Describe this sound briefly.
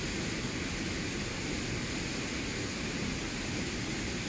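Fast-flowing shallow river rushing steadily over rocks: an even, unbroken noise of running water.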